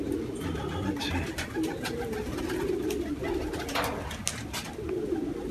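Domestic pigeons cooing, several birds overlapping in a steady low warble, with faint scattered clicks.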